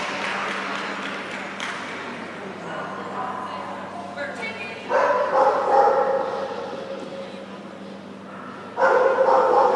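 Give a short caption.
Background chatter of people in a large hall over a steady low hum.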